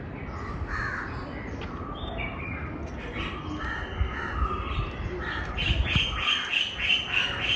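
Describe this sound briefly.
Birds calling, crow-like caws repeated at irregular intervals.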